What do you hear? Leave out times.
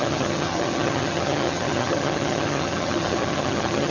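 Walter Helitronic Vision CNC tool grinder running its warm-up program: a steady machine hiss with several steady hum tones in it.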